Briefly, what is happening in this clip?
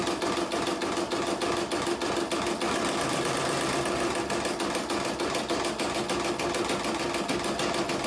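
Computerized embroidery machine stitching an in-the-hoop design at a fast, steady stitch rhythm.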